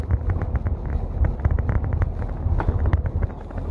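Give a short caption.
City bus driving, heard from the front of the cabin: a heavy low rumble with wind buffeting the microphone and frequent short clicks and rattles.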